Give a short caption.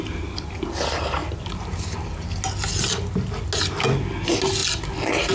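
A metal spoon scraping and clicking against a steel plate as rice is mixed and eaten.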